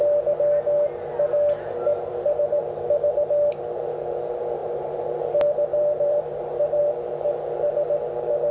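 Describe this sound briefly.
Morse code (CW) on the 17-metre amateur band, received on a Xiegu X6100 HF transceiver: a keyed tone sending bursts of dots and dashes, with short pauses between groups, over steady filtered band hiss and a steady lower tone.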